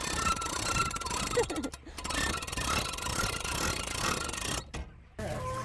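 A hand-crank ratchet winch clicks rapidly as it rolls up the side curtain of a chicken pen. There is a short break about two seconds in, and the sound cuts off suddenly near the end.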